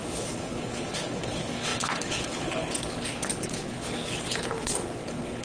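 Small white wire rack clicking and rattling on a tile floor as a cat paws at it, in a scatter of sharp ticks, the loudest about one and a half seconds in and about four and a half seconds in.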